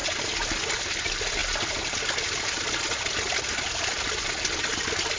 Soundscapes > Nature
Water stream fast flow
small stream flowing fast in a forest